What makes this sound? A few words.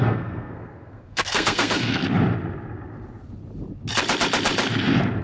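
machine gun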